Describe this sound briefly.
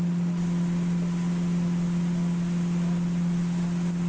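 Motorboat engine running steadily at towing speed, with wind on the microphone and the rush of the wake.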